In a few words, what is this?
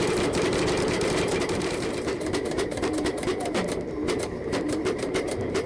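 paintball marker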